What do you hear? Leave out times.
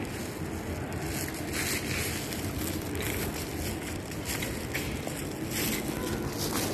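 Steady low rumble and hiss of a quiet airport terminal's ambience, with scattered light rustles and knocks from a handheld phone being carried while walking.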